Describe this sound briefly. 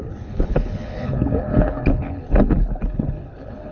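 Underwater sound heard through a diver's camera: the diver's breathing regulator, with low rumbling surges of exhaled bubbles, over a scattering of sharp clicks.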